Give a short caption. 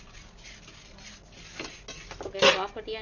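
Steel spoon stirring and scraping roasted wheat grains and lumps of jaggery around a nonstick pan, the grains rattling with each stroke. A short voice-like sound.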